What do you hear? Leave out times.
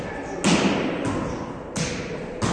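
Volleyballs being struck by hands and forearms in passing drills: about five sharp slaps.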